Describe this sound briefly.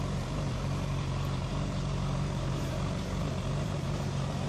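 Engine idling at a steady pitch: an even, low drone that holds without revving.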